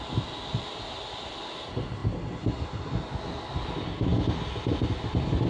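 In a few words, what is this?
inflatable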